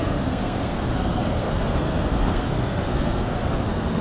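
Storm surf from an approaching hurricane breaking and washing up over a flooded beach, with wind on the microphone: a steady rushing noise.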